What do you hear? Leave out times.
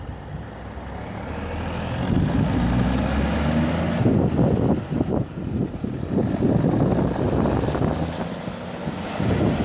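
The Cummins NTC six-cylinder turbo diesel of a 1984 International Transtar dump truck running and building speed.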